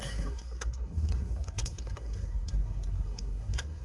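Low, steady rumble inside a car cabin, with a few faint clicks.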